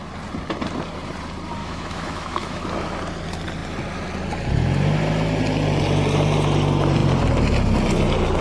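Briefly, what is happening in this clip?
Ford Bronco's 2.3-litre turbo four-cylinder engine running at a slow crawl as the SUV rolls past on a trail of dry leaves, its tyres rustling and crackling.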